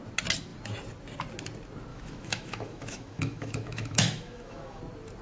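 Hands handling a hexapod robot's black metal body plate and servo brackets, setting the plate into place: a scatter of light clicks and taps, with one sharper knock about four seconds in.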